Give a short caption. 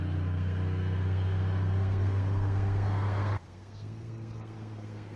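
The 5.9-litre 12-valve Cummins inline-six turbodiesel in a 1989 Dodge D250, straight-piped through a 5-inch pipe into an 8-inch stack, running at a steady engine speed with a steady low drone.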